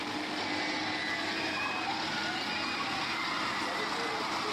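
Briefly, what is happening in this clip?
Several racing kart engines running together as the pack laps the circuit, their notes overlapping and rising and falling with throttle through the corners.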